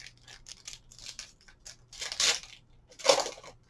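Foil wrapper of a Pokémon card booster pack being torn and crinkled by hand, in a few short rustling bursts, the loudest near the end.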